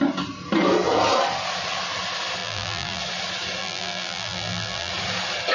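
A metal pot lid lifted off with a clank about half a second in, then a steady hissing sizzle of agathi greens cooking in the open pot, with a single click near the end.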